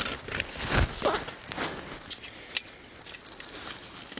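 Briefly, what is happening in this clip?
Shallow marsh water sloshing, trickling and splashing in irregular bursts as gloved hands work down in it at a trap holding a caught otter.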